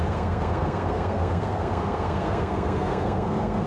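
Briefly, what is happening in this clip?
Tram running along its track, with steady wheel-on-rail rumble and scattered sharp clicks from rail joints and points.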